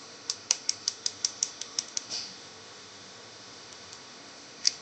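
A metal spoon tapping an eggshell rapidly, about ten sharp clicks in a couple of seconds, to crack the egg; one more sharp tap near the end.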